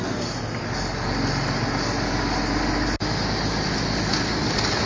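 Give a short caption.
Freightliner truck's diesel engine running as the truck drives along, heard inside the cab with tyre and road noise from the wet road.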